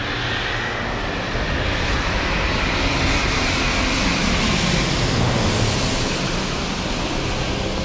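Twin-engine jet airliner on landing approach passing low overhead: a loud engine roar that swells to its loudest about two-thirds of the way through, then begins to ease.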